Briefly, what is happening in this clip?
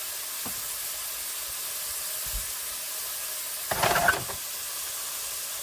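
A patty, potato slices and vegetables sizzling in a frying pan as a spatula stirs them, with scattered knocks of the spatula against the pan.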